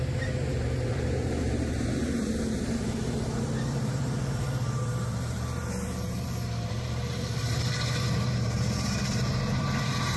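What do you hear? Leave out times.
Metra bilevel commuter coaches rolling past on the rails with a steady low rumble and a faint whine that rises slowly in pitch.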